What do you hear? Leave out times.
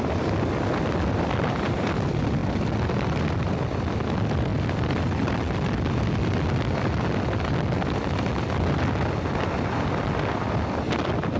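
Steady wind rushing over the microphone of a moving motorbike, a dense, even low rumble with the bike's running noise underneath.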